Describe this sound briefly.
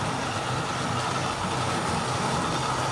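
Model trains running on the layout's track: a steady motor and wheel hum.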